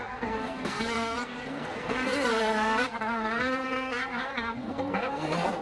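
Motocross dirt bike engine revving hard, its pitch climbing and dropping several times as the throttle is worked.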